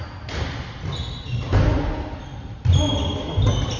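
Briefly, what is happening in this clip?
Badminton rackets striking the shuttlecock in a doubles rally.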